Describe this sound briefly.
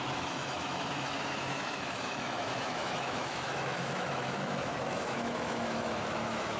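John Deere 4250 super stock pulling tractor's turbocharged diesel engine running flat out under load as it drags the weight sled down the track.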